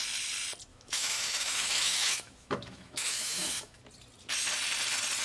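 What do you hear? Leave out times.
Aerosol can of brake cleaner spraying in five bursts, a loud hiss with short breaks between them.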